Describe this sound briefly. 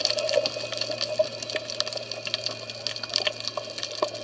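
Underwater ambience at a rocky seabed: a dense, irregular crackle of sharp clicks over a steady hiss, with a faint low hum underneath.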